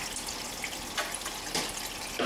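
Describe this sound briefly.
Aquarium water trickling and dripping.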